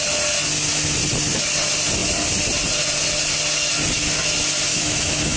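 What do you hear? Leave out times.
Belt-driven wood chipper-shredder running with its electric motor.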